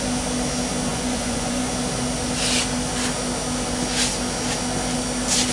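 CNC-converted Central Machinery mini mill running with a steady motor hum and hiss, with a few short high hissing bursts in the second half.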